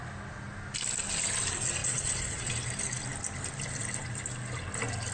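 Water pouring into a pot of raw beef pieces, onion and whole spices. It starts suddenly about a second in and splashes steadily.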